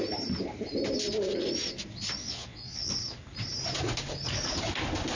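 Birmingham roller pigeons cooing in their loft, with a short high chirp repeating about twice a second over the cooing and a few sharp clicks in the second half.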